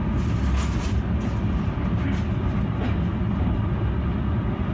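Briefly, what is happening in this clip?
Senboku Rapid Railway 7020 series electric train running along the line, heard from inside the driver's cab: a steady rumble of wheels on rail with occasional sharp clacks over rail joints and points.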